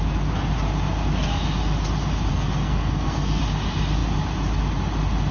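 Diesel engine of a crawler crane running steadily, a low even drone, with a few faint clicks over it.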